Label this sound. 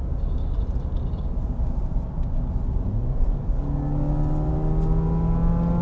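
car engine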